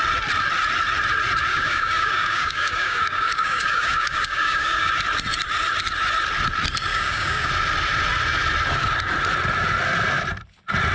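RC off-road buggy's motor and drivetrain whining steadily at speed, heard from a camera on the car, with the chassis and tyres rumbling over rough ground. The whine cuts out briefly near the end.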